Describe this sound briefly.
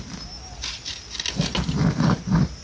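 An armadillo rooting in the dirt with its snout makes faint, irregular snuffles and the scratching of loose soil.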